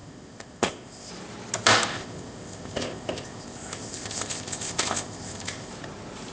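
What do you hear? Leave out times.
Irregular light clicks and taps of a hex screwdriver and small screws against the plastic back case of a Dell XPS 18 as the case screws are driven back in.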